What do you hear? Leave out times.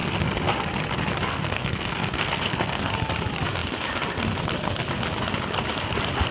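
Massed fire from many paintball markers across the field: a dense, unbroken crackle of shots with no let-up.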